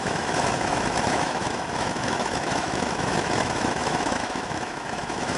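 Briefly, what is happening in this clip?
Maxi-scooter engine running steadily while riding along, mixed with even road and air rush.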